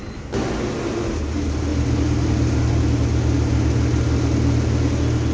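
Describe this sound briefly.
Coach bus engine and road noise heard from inside the cabin while driving on a highway, a steady low drone with vehicle horns sounding.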